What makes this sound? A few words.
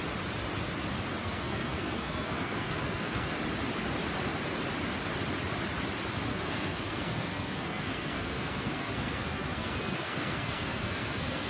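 waterfall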